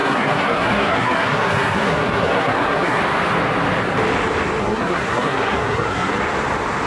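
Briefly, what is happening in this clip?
Steady jet engine noise of a Boeing 747 on final approach and landing, mixed with motorway traffic noise, with a faint whine gliding slowly down in pitch.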